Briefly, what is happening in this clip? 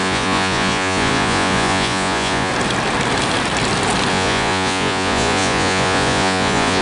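Tour coaches' diesel engines idling, a low steady rumble under the hiss of rain on wet pavement, slowly growing louder.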